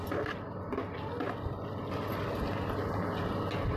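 Flat metal spatula stirring thick spiced masala in a metal pan, with a few clinks and scrapes against the pan, the loudest a little after half a second in, over a steady hiss.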